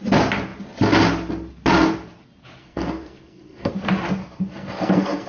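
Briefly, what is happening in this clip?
Old wooden sash window being worked in its frame: irregular wooden knocks and scraping as the re-hung sash slides and bumps against the jamb.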